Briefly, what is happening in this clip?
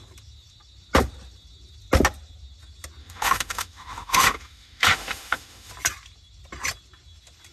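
Sharp knocks of a hand tool striking hard material.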